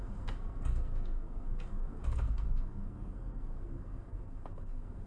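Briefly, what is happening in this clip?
Computer keyboard being typed on in a few short, scattered runs of keystrokes with pauses between, over a low steady hum.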